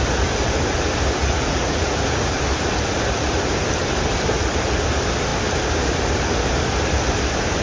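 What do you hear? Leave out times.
Creek water rushing over rocks in shallow rapids: a steady, even rush of whitewater, with a low rumble that swells and fades a few times.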